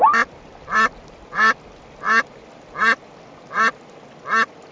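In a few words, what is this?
duck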